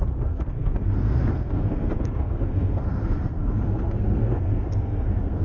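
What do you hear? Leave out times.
Steady wind rumble on the microphone of a moving Yamaha Cygnus 125 scooter, with the scooter's engine and road noise running underneath.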